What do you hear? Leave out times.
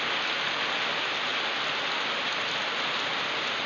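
Heavy rain falling steadily on a wet paved road and surrounding leaves.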